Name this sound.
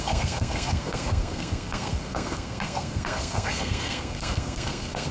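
cooking utensil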